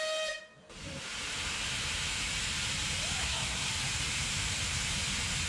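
Steam locomotive whistle blowing one steady note that cuts off under a second in. It is followed by a loud steady hiss of steam being let off, with a low rumble underneath.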